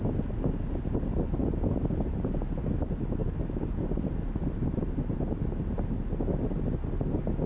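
Car driving: a steady low rumble of road and wind noise that flutters irregularly.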